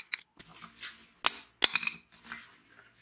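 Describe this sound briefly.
Hand tools working on a rusty angle grinder's metal parts: screwdriver clicks, scraping and small knocks as its screws are undone and the armature bearing is worked off in a vise.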